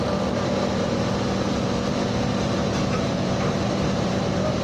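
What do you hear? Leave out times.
City transit bus driving, heard from inside the passenger cabin: a steady engine and drivetrain hum with a faint whine over road noise.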